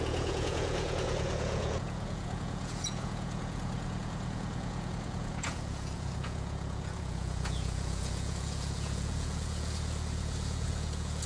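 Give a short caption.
1955 Ford 650 tractor's four-cylinder gasoline engine running steadily while pulling a disc harrow through garden soil.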